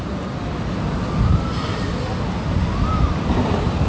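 Wind buffeting a phone's microphone: an uneven low rumble with a thin hiss above it.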